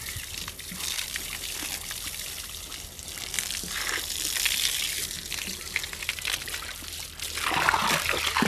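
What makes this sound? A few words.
hose water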